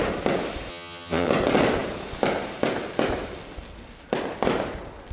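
Aerial firework shells bursting in a rapid, irregular series of about ten loud bangs, each trailing off before the next.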